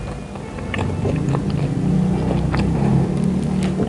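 Close-miked chewing of a mouthful of Burger King Whopper, with several sharp wet mouth clicks along the way.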